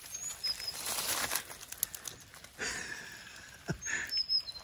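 A black plastic-mesh crayfish trap being handled and opened, with faint rustling and crinkling of the mesh and the stinging-nettle bait inside, and a sharp knock nearly four seconds in.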